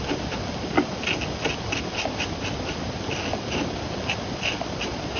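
Shlyuz double-edge safety razor, its blade raised on a shim spacer, scraping through lathered stubble in faint short strokes, several a second.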